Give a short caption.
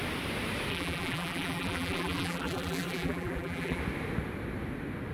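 Floodwater torrent rushing, a loud, steady roar of churning muddy water.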